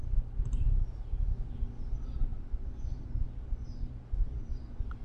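Steady low background hum of room and microphone noise, with faint short bird chirps now and then. A single mouse click comes about half a second in.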